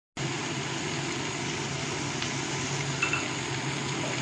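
Steady fan-like whir with a low hum underneath, with a faint light clink a little after three seconds in.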